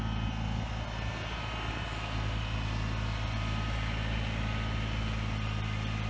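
Kubota BX23S compact tractor's three-cylinder diesel engine running at a steady speed while its front loader carries a log.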